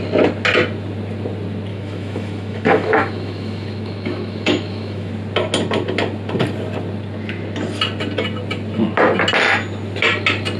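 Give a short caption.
Metal clinks, scrapes and knocks as a small drill-press vise and a flat metal workpiece are set down and shifted on a pillar drill's metal table.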